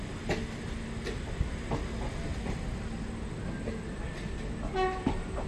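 Railway wagons rolling past at close range, with a steady rumble and wheels clacking over rail joints. About five seconds in there is a brief metallic squeal.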